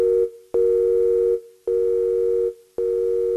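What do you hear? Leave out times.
Telephone line tone, like a busy signal.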